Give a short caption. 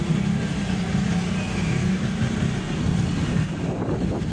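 Street traffic heard from a moving bicycle: motorcycle and car engines running steadily close by, with wind rushing on the microphone.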